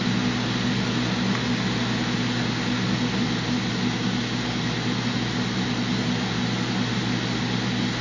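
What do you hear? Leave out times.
Cooling fans of a homebuilt six-tube 3-500Z linear amplifier running steadily, with a low steady hum beneath them, while the amplifier is held keyed at about 1200 watts.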